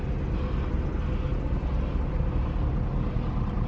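Mercedes-Benz C63 AMG's V8 engine idling steadily.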